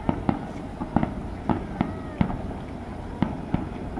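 Aerial fireworks shells bursting: a quick, irregular string of sharp bangs, about three a second.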